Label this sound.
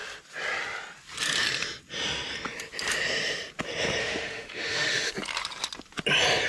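breathing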